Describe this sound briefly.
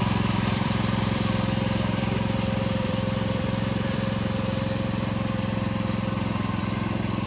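Craftsman riding lawn mower's small engine running steadily under load as the mower drives through mud and standing water.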